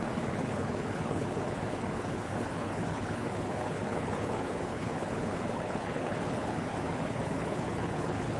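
Sikorsky S-61 helicopter's twin turboshaft engines and rotors running close by: a loud, steady rushing noise with a faint low hum underneath.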